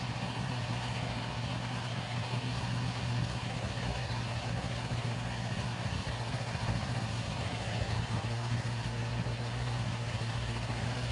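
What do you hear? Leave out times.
BMW R60/5's air-cooled flat-twin engine idling steadily, sounding good and strong.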